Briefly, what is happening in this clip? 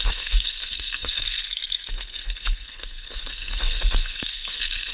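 Boots crunching and sliding down loose rock scree.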